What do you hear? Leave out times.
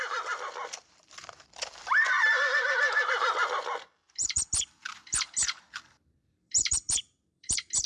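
A sequence of animal calls.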